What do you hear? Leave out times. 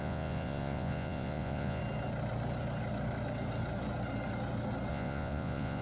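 Aircraft tug (airport tow tractor) moving a turboprop airliner: loud, steady engine noise, with a few short high beeps now and then.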